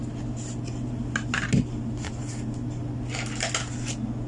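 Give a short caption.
Light plastic clicks and rustling as a toy plastic clipboard and its paper chart are handled.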